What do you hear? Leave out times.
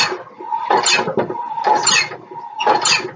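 Hand-cranked crockmeter in use: the crank turns steadily, driving the cloth-covered acrylic finger back and forth over the fabric specimen in a dry crocking rub test.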